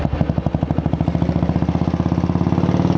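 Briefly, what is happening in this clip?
Junak M10 motorcycle's single-cylinder four-stroke engine running, its exhaust beats dense and steady.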